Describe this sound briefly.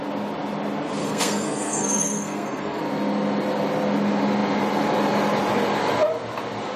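Siemens-Duewag SD-400 light rail car running slowly on curved track with a steady low hum.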